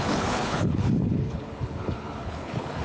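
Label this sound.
wind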